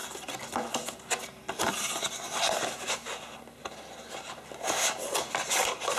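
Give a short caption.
Cardboard packaging being handled and opened by hand: the box slid out of its sleeve and the lid lifted, with scraping and rustling of card on card and several light taps and clicks.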